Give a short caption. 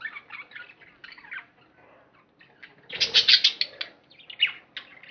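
Budgerigars chattering with many short, quick chirps and warbles.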